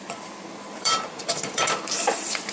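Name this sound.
power drill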